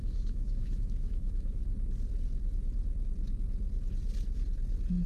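Steady low rumble of a car engine idling, heard inside the cabin, with faint chewing of fried chicken on top. There is a short closed-mouth hum near the end.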